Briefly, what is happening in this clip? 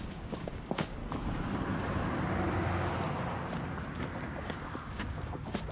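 Hoofbeats of an off-the-track Thoroughbred moving along a dirt and grass trail, many quick irregular strikes over a steady low rumble of wind on the microphone.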